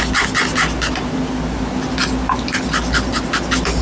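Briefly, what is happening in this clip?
Black ink marker pen scratching on watercoloured paper in short runs of quick hatching strokes, with pauses between.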